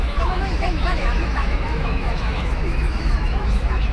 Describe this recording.
Walking into the park entrance, Binaural recording, Zoom H6+ Soundman OKM II